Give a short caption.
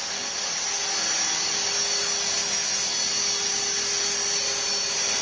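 E-Sky Belt-CP electric RC helicopter in flight: a steady high-pitched motor whine with rotor buzz, holding an even pitch throughout.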